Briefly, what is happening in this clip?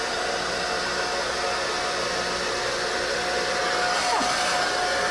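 Hot Shot handheld hair dryer with a nozzle attachment, running steadily on its medium setting with a faint whine over the rush of air, blowing out wet acrylic paint.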